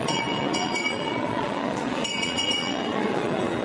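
Metal temple bells struck in pairs, two clangs about half a second apart, repeating about every two seconds, each ringing on briefly over the steady murmur of a crowd.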